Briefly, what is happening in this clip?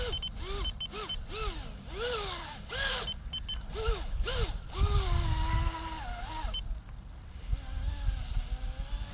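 Motor of a small radio-controlled catamaran speed boat running across the water, its whine rising and falling in pitch as the throttle is worked through turns. Wind gusts on the microphone, and the sound briefly cuts out many times.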